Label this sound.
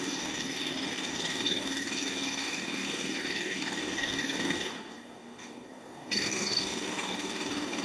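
jackhammer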